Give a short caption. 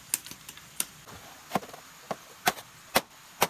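Bamboo being chopped.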